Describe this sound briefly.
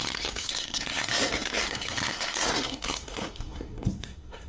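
Cellophane trading-card pack wrappers being torn open and crinkled by hand, in four bouts of rustling separated by short quieter pauses.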